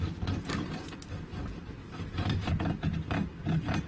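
Irregular light clicks and taps of the steel gear cluster being handled and turned by a gloved hand inside a Vespa BFA 306 engine case, checking how close the gears run to the case.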